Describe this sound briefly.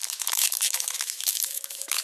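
Foil wrapper of a Pokémon XY booster pack crinkling and tearing as it is ripped open by hand.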